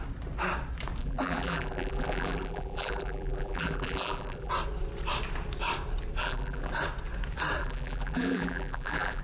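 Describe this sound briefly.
A man panting and gasping hard in distress, in ragged irregular breaths, over a low steady hum.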